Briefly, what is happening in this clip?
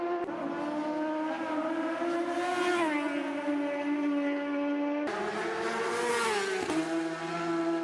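Racing motorcycles passing at full speed one after another, engines revving hard, each engine note dropping sharply in pitch as the bike goes by. Several fly-bys follow in quick succession.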